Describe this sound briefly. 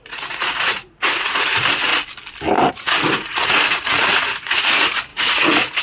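Disposable plastic piping bag crinkling and rustling as it is handled and filled with cream, with scrapes and light knocks of a silicone spatula against a plastic bowl.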